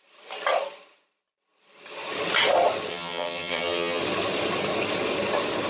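Wooden spoon stirring stew in an enamelled cast-iron pot: a short scrape under a second in, a sharper scrape at about two and a half seconds, then a steady hiss of the simmering pot.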